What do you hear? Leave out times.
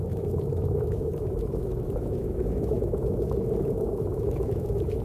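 Steady underwater-style bubbling wash with a low hum and faint scattered clicks.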